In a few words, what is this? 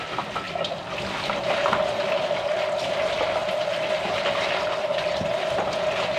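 running water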